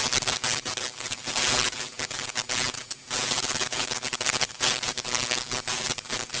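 Sandpaper rubbed by hand over a wooden part: a scratchy rasp in quick, uneven back-and-forth strokes as the sharp edges of the wood are rounded off.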